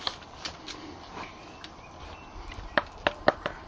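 Sharp clicks and taps from a wooden Cajun button accordion being handled, a few at the start and a quick run of four near the end.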